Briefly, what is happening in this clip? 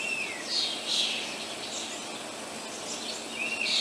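Small birds chirping and twittering: many short, overlapping high calls with a few quick sliding notes, over a faint steady hum.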